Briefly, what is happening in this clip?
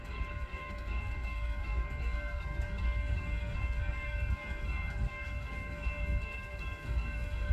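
Slow-moving freight train: a steady low rumble with a continuous high-pitched squeal of several steady tones from the rolling cars.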